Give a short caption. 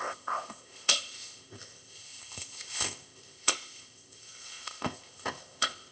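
A white spoon stirring thick instant mashed potatoes in a nonstick pan: soft scraping of the mash.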